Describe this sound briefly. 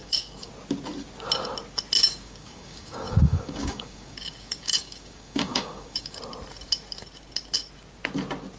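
Small metal bolts clinking as they are picked from a pile and fitted by hand into the holes of a metal router-mount plate: scattered light clicks and clinks.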